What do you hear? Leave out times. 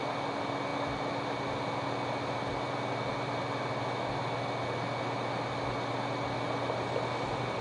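Roborock S6 MaxV robot vacuum running at maximum suction over carpet, heard up close from on top of the machine: a steady rush of air with a thin, steady high whine.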